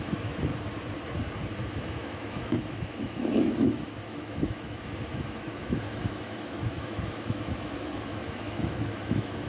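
Handling noise as a small ceramic mug is picked up and turned by hand: irregular muffled low thumps and rubbing, with a couple of light knocks, over a steady background hum.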